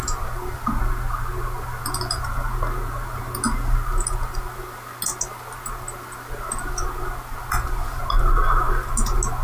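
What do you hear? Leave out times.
Typing on a computer keyboard: irregular, quick key clicks over a low steady hum.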